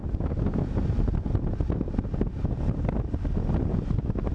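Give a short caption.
Wind buffeting on a helmet-mounted action camera's microphone at riding speed on a BMW R 1200 RT motorcycle. It makes a loud, steady rush, strongest in the low end, with the bike's engine and road noise mixed in underneath.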